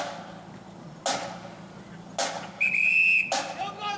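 Marching band's bass drum struck at a slow even pace, about once a second, each beat ringing on. About three seconds in, a single steady whistle blast sounds for under a second, followed by short gliding high calls.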